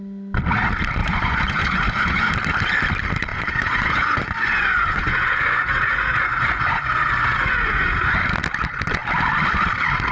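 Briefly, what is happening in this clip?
On-board sound of an ECX Revenge Type-E 1/8-scale electric RC buggy driving on pavement: its brushless motor whines up and down in pitch with the throttle over a constant rush of tyre and drivetrain noise, with scattered sharp knocks from bumps.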